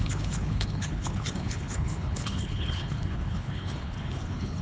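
Gravel and grit crackling and clicking as a puppy squirms on its back on stony ground, over a steady low rumble. The clicks come thickly at first and thin out about halfway, when a faint thin high tone is heard briefly.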